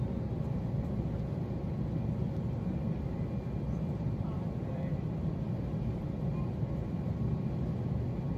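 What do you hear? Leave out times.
Steady low rumble of engine and airflow noise inside a Boeing airliner's cabin, on final approach with the landing gear down.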